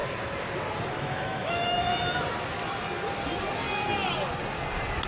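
Stadium crowd murmur with faint distant shouts, then one sharp crack of a bat hitting a pitch about four and a half seconds in, popping the ball up.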